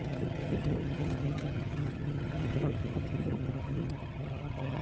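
Low, steady rumble of a vehicle running as it drives, with wind buffeting the microphone and a few small knocks.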